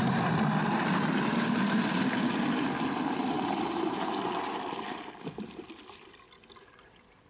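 Water gushing from the tap of a plastic IBC water tank into a plastic watering can. It starts at once, runs strong, then dies away between about four and a half and six and a half seconds in.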